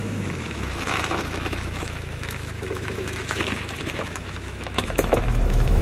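A 2005 Suzuki Jimny's engine running faintly as the vehicle pulls slowly away, with scattered light crackles. A low rumble builds over the last second or so.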